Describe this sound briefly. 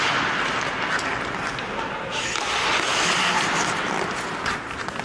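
Hockey skate blades carving and scraping on the ice in repeated hissing swells, with sharp clacks of sticks hitting pucks.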